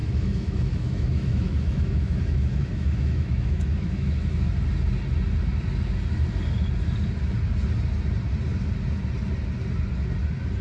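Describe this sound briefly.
Freight train cars rolling past with a steady low rumble of steel wheels on rail.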